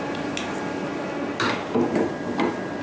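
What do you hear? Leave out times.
Oxygen spray gun of a hydrafacial machine hissing steadily as it sprays atomised water, with a steady hum underneath.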